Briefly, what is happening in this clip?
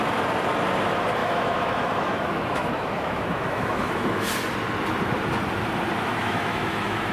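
Fire ladder truck's diesel engine running as the truck rolls slowly past and away, the sound fading a little.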